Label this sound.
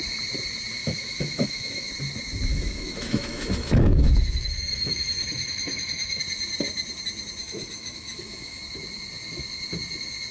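insects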